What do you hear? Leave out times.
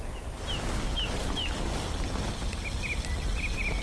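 Birds calling with scattered short chirps and trills over a steady low background rumble.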